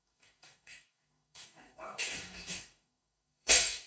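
Stainless-steel pressure cooker lid being fitted onto its pot: a few light clicks, a longer stretch of metal handling, then one loud sharp clack near the end as the lid's clamps snap shut.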